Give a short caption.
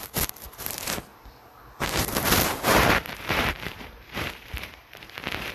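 Irregular soft taps, crackles and rustling with short pauses between: handling noise from a smartphone being held and tapped, close to its microphone.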